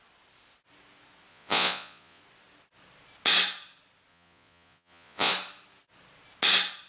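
Four shots from an FX Royale 200 .22 PCP air rifle fitted with its shroud and an add-on two-chamber mini moderator, each a sharp crack that dies away within half a second, the last two about a second apart. With the moderator on, the shot is louder rather than quieter.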